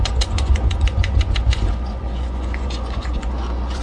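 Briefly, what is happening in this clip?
Two wooden craft sticks ticking and scraping against a small mixing cup as epoxy resin is stirred with pigment.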